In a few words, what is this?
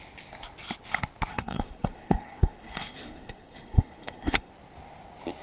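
camera handling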